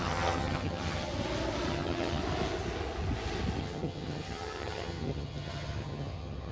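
A de Havilland Canada DHC-3T Turbine Otter floatplane's turboprop engine and propeller droning as it flies past on approach. The pitch falls slowly and the sound fades as the aircraft moves away, with some wind rumble on the microphone.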